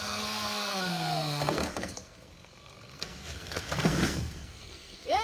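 A chainsaw running and sagging in pitch in a cut, then stopping, followed by crackling and cracking of wood as a tree is felled.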